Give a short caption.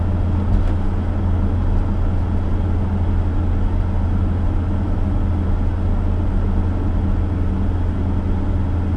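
Chevrolet V8 engine droning at a steady cruise, a loud low hum with road noise under it.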